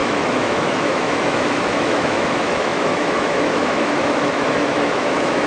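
Steady interior noise of an R160 subway car: an even rush with a faint low hum and no breaks.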